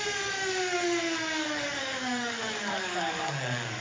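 Zip line trolley pulleys whirring along the steel cable, the whir falling steadily in pitch as the trolley slows and fading out near the end, over a steady hiss.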